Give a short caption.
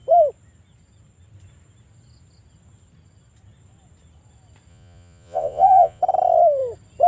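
Spotted dove cooing.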